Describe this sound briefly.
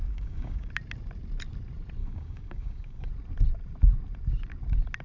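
Wind and rain buffeting the camera microphone in a downpour on open water.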